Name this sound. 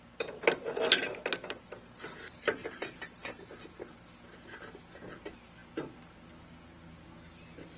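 wrench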